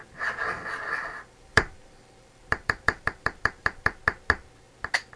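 A short hiss, then a quick run of about a dozen sharp taps or clicks, about five a second, with a couple more shortly after.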